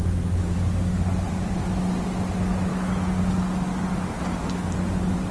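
Wind rumbling on the microphone over a steady low machine hum, with a few faint clicks near the end.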